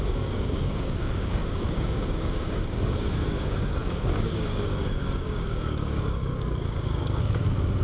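Honda Super Cub's small single-cylinder four-stroke engine running as the bike rides along, with wind rushing over the microphone. The engine pitch falls in the middle and its beat grows plainer near the end as the bike slows.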